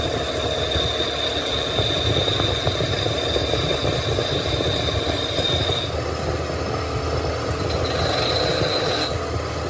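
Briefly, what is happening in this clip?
Workshop machinery running steadily.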